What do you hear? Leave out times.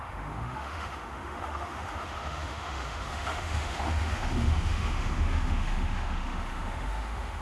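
Honda sedan driving past on a dirt yard.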